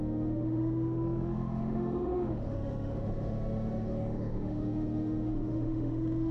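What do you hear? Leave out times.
Corvette V8 heard from inside the car, pulling under full throttle with a rising pitch.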